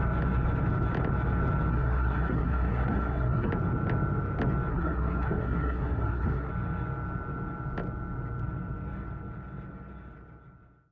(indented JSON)
{
  "title": "Brooklyn, NY, USA - Aboard the NYC Ferry",
  "date": "2019-07-12 14:48:00",
  "description": "Aboard the NYC Ferry, with a contact mic attached to a metal cable.",
  "latitude": "40.60",
  "longitude": "-74.04",
  "timezone": "America/New_York"
}